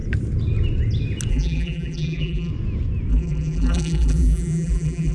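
A songbird singing a run of quick repeated down-slurred notes about half a second in, over a steady low outdoor rumble, with a couple of sharp clicks and a brief hiss later on.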